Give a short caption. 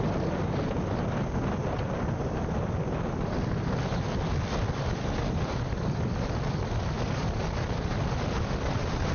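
Steady wind buffeting the microphone of a moving small motorbike, with the bike's running and road noise underneath.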